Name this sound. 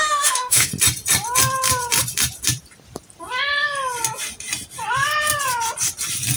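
cat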